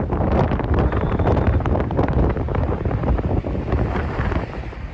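Wind buffeting the microphone in a moving car at highway speed, over a low rumble of road noise; it eases briefly about four and a half seconds in.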